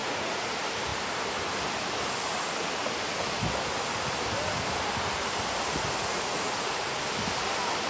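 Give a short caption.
Waterfall rushing: a steady, unbroken sound of falling water.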